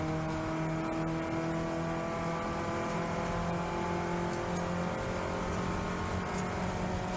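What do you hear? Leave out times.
Toyota Vios race car's four-cylinder engine heard from inside the cabin, accelerating hard.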